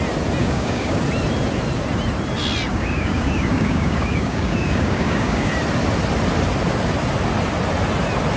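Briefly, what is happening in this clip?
Heavy storm surf: rough sea waves breaking and foaming on the shore in a continuous rushing wash, with wind.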